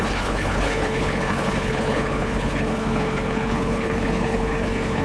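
An engine idling steadily: a constant whine over an even low hum, with no change in speed.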